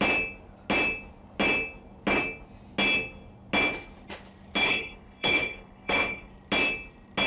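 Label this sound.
hammer on anvil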